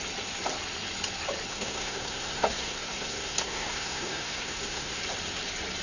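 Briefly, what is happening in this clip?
Thick egg curry gravy simmering and sizzling in a nonstick pan, a steady bubbling hiss. A spoon stirring the gravy knocks against the pan a few times with short sharp clicks.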